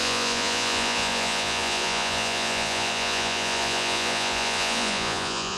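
Countertop blender running on its liquefy setting, puréeing tomatoes, chilies, almonds and spices with about a cup of water: a steady motor whine over the churning liquid. The motor slows and winds down about four and a half seconds in as it is switched off.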